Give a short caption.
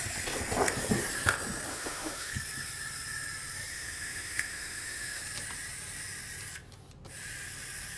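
Small clockwork wind-up bug toy running after being wound, its spring-driven gears giving a steady high whir.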